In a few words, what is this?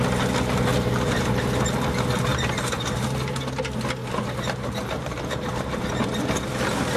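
excavator engine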